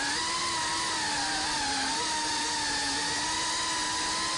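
FPV quadcopter's electric motors and propellers whining steadily, the pitch wavering slightly with throttle and dipping about two seconds in before holding.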